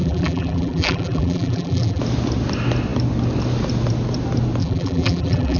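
Small clicks and taps from a paintbrush being handled and tapped over the paper to spatter alcohol ink, with one much louder sharp click about half a second in and two more near the end, over a steady low hum.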